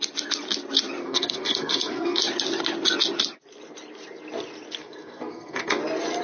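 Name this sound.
knife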